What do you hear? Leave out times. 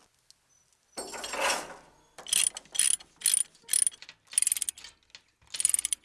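Ratchet chain load binder being cranked tight on a trailer tie-down chain.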